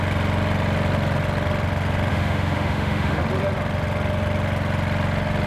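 Small engine on an artisanal octopus-fishing boat running steadily at a constant speed, a low, even hum, as the line of octopus pots is hauled aboard.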